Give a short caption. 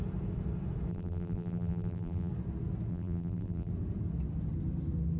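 Truck engine and road noise heard from inside the cab while driving, a steady low rumble.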